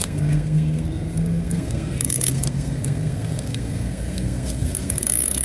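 Crinkling and rustling of a plastic glow-stick packet handled in the fingers, in two short bursts, about two seconds in and near the end, with small clicks between, over a steady low engine-like hum.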